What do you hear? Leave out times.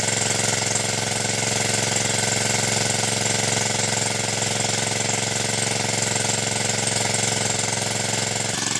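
Small petrol-engine water pump running steadily at a constant speed, drawing water out of the pond through its suction hose.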